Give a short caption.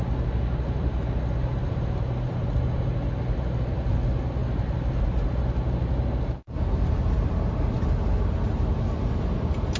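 Steady road noise inside a car cruising on a motorway: a continuous low rumble of tyres and engine.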